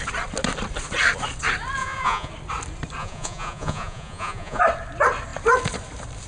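German Shepherd barking repeatedly while straining on a leash toward a decoy in protection training, the drive barking of bite work. The loudest are three sharp barks in quick succession about five seconds in.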